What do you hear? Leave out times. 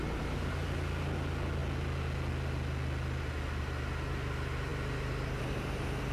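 Royal Enfield Interceptor 650's parallel-twin engine with aftermarket AEW mufflers running steadily under way, with wind rush.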